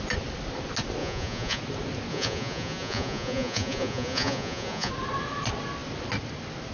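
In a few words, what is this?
knocking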